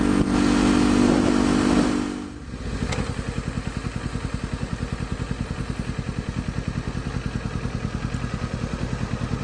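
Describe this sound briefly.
2019 Kawasaki Z400's parallel-twin engine with an Akrapovič exhaust, heard from the rider's seat.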